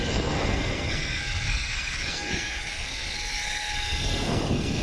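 Zipline trolley running fast along its steel cable: a loud rush of wind on the helmet-mounted microphone, with a steady high whine from the pulley wheels.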